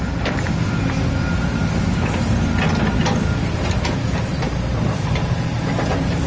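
Diesel dump truck engines running at low speed as the trucks drive over a rutted dirt track, a steady low drone with scattered knocks and rattles.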